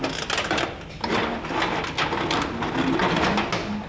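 Aluminium foil crinkling and crackling in quick, irregular snaps as it is peeled back off a baking dish.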